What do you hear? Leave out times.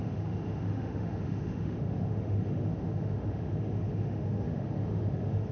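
Tractor engine running steadily, heard from inside the cab.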